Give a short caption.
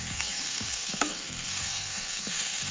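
Sliced onions, shallots and curry leaves frying in hot oil with a steady sizzle while being stirred, the steel spoon scraping and knocking against the nonstick pan a few times.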